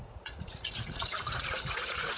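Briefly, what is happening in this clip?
Water poured from a plastic jug into a metal percolator pot, splashing as the pot fills.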